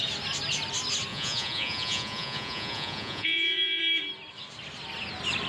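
A crowd of young chicks peeping constantly, many high cheeps at once. About three seconds in, a vehicle horn sounds once, loud and steady for under a second. The peeping thins out briefly just after it.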